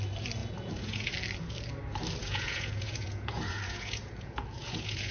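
A hand squeezing and tossing shredded cabbage in a damp flour-and-chilli coating in a bowl: faint, soft mixing strokes about once a second, over a steady low hum.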